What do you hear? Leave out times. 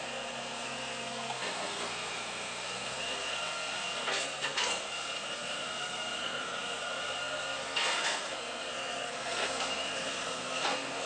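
Hitachi EX120 hydraulic excavator working: its diesel engine runs steadily under a high whine that dips and shifts slightly in pitch as the boom and bucket move.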